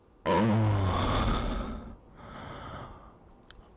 Sound effects > Human sounds and actions
Deep moans and heavy breathing as I stroke right next to the mic. I was leaking by the end of this.